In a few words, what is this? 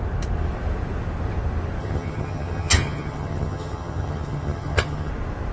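clicks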